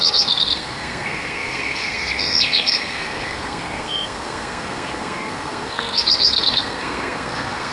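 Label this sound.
bird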